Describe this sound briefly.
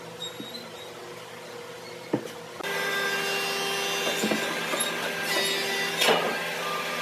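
Pen scratching across a wooden block as curved lines are traced along a curved pine board used as a template.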